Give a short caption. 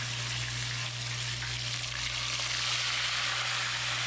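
Fish frying in a pot of hot oil.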